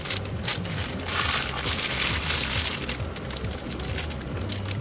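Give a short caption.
Disposable plastic gloves crinkling as raw chicken thigh pieces are handled and threaded onto wooden skewers, in irregular rustles over a low steady hum.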